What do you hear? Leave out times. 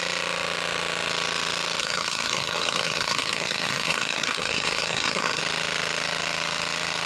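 Allis-Chalmers garden tractor's engine running hard under load through tall upright exhaust stacks as it pulls the weight-transfer sled.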